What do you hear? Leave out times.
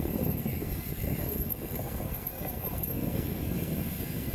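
Wind buffeting the microphone over the rolling rumble and rattle of a mountain bike descending a trail.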